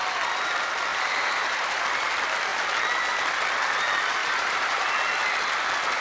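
Audience applauding and cheering steadily, with a few faint high shouts over the clapping.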